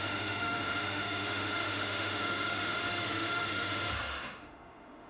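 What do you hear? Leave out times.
Geared-head mill-drill spindle running in high gear.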